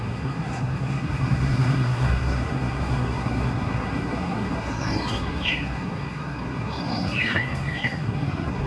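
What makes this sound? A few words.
animal chirps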